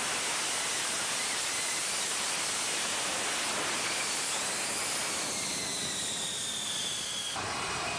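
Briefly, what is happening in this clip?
F-35B Lightning II jet engine running at high power while the jet hovers for a vertical landing: a loud, steady jet rush with high whining tones that glide downward.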